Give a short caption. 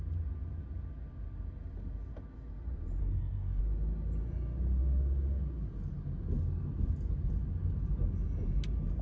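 A car driving along a city road: a steady low rumble of engine and tyre noise that swells and eases a little with speed.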